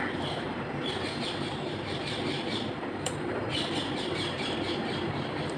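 Small birds chirping in quick repeated runs over a steady background hiss, with one sharp click about three seconds in.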